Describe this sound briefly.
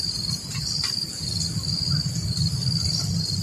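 Insects chirring in a steady, high-pitched, pulsing chorus, over a low steady rumble.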